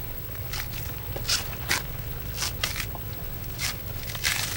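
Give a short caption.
Dry coconut husk being torn apart by hand: a string of short, irregular ripping crackles as the fibres split, over a steady low rumble.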